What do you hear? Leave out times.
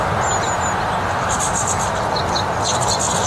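Small songbirds calling faintly.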